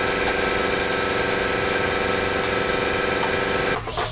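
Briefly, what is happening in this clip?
An engine running steadily at an even pitch.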